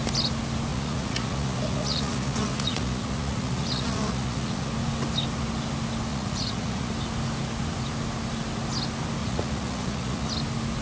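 A steady low buzz holding one pitch throughout, with faint short high chirps every second or so.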